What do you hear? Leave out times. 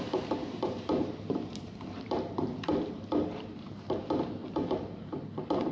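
Slotted spatula scraping and stirring a thick spice-and-tomato masala in a metal kadai, in short irregular strokes, over a faint sizzle of oil.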